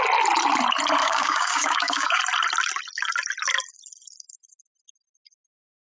Sound effects > Objects / House appliances
pouring-water-into-mug
Water being poured into a ceramic cup. Recorded with Zoom H6 and SGH-6 Shotgun mic capsule.